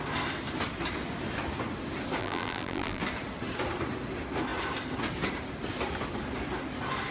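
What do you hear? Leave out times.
Tinplate 4-litre oil can production line running: machinery and conveyors making a loud, continuous clatter, with dense rapid clicks of metal cans and parts knocking.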